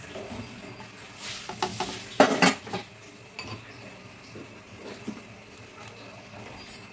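A ladle stirring thick rice porridge in a metal pot, scraping and knocking against the pot, with a cluster of loud knocks about two seconds in; after that only faint scattered ticks.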